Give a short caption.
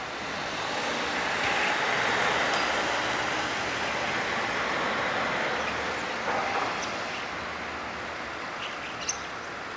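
Road traffic.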